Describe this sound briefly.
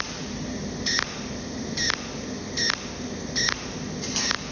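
A cold welding machine spot-welding stranded copper wire with its tungsten torch.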